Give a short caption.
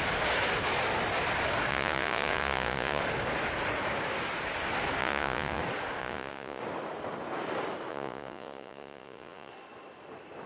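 Airbus A320 jet engines running at high power as the airliner rolls along a wet runway, a loud, steady noise.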